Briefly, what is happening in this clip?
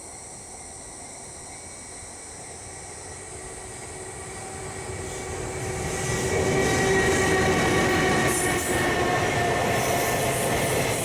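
Level-crossing warning bell ringing while a freight train of tank wagons hauled by an EH200 electric locomotive approaches and passes, its wheels clattering over the rails.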